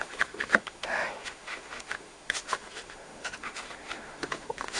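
Hands working at a collector's box, a run of faint clicks, taps and scrapes as fingers pry at a lid that is held shut by magnets.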